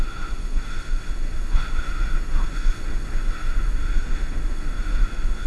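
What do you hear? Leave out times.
Wind buffeting the action-camera microphone over the rolling noise of a bicycle riding at speed on a paved path.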